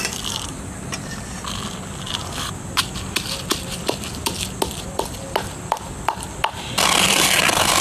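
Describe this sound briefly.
A metal spatula stirring and scraping in a cooking pan.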